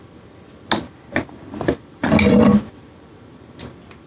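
Metal plate-loaded dumbbells clinking as they are picked up and lifted: three sharp clinks a second or so in, a louder, longer burst of sound around the middle, and one faint click near the end.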